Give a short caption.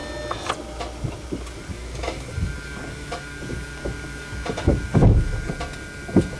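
Twin-turbo BMW engine running at low revs, heard close through a microphone at the engine.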